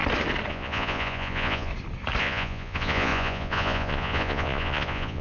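Mountain bike riding fast down wet, rocky singletrack: tyres hissing and rumbling over rock and wet ground, with the bike rattling and wind rushing over the microphone. The hiss comes in surges, easing briefly about one and a half seconds in and again near the end.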